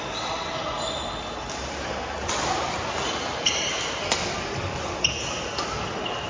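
Badminton rally: several sharp racket strikes on a shuttlecock, with sneakers squeaking on the court floor and background chatter from players on other courts.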